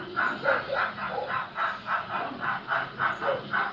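Model train running slowly along the layout track, with an even pulsing of about three to four beats a second.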